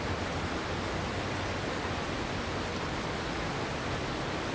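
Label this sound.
river rapids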